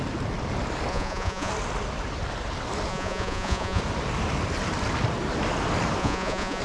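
Wind noise on the microphone over the steady wash of open sea waves.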